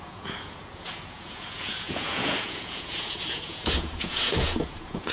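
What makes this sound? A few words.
person moving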